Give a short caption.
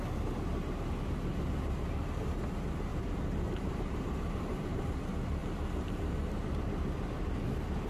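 Steady rushing water and the low hum of a boat's engine, with wind buffeting the microphone.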